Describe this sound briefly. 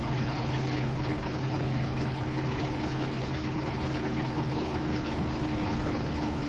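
1999 Mercury Optimax 225 outboard, a direct-injected two-stroke V6, accelerating hard to get the boat up on plane.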